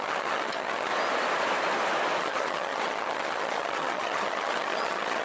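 Steady rushing of a stream, water running over rocks in an even wash of noise.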